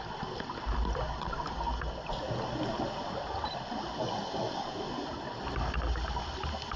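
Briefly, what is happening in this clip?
Scuba diver breathing through a regulator underwater.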